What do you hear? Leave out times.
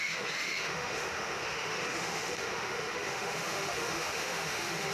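Remote-control toy excavator's electric motors whirring steadily as its arm moves.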